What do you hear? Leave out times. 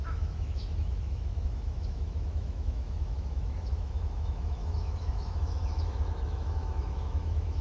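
Countryside outdoor ambience: a steady low rumble under scattered short bird chirps and calls.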